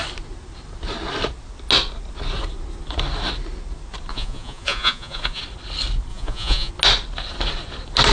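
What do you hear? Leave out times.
A plastic laptop screen bezel being pried off the lid: its retaining clips pop loose with a series of sharp clicks.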